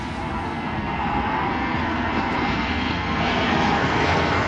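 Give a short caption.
Airbus A220-300 airliner on final approach passing low.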